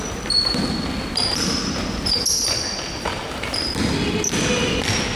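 Basketball bouncing on a hardwood gym floor in irregular dribbles, with sneakers squeaking in short high chirps.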